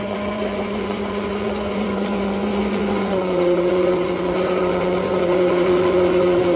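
The small battery-powered electric motor and gear train of a 1950s W Toys 'Fishing Bears' tin savings bank running steadily as the fisherman bear lowers his rod. The hum steps down slightly in pitch about halfway through.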